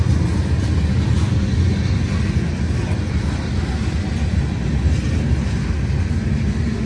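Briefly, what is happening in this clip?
Freight train rolling past, a steady low rumble of wheels on the rails.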